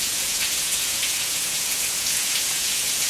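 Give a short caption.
Heavy rain falling steadily: an even hiss scattered with many small drop ticks.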